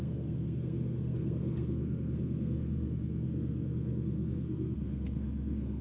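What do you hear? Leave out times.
Toyota 1UZ-FE VVTi V8 engine idling steadily.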